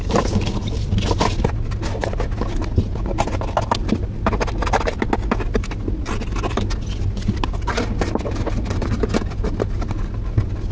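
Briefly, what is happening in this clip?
Close-up handling noises on a tabletop: a small cardboard juice carton and a piece of burlap being picked up and handled, giving scattered sharp clicks and light rustling. It opens with a moment of dead silence.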